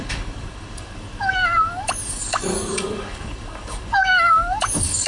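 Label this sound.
meow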